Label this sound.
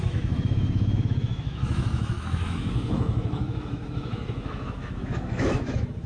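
motorcycle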